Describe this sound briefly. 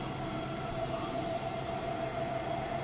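Laser rust-cleaning machine running, a steady hum with one constant tone over a hiss.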